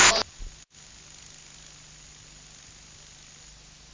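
A loud noisy whoosh from a TV channel's transition sting cuts off abruptly about half a second in. After it only a faint hiss and a low steady hum of the recording's background noise remain.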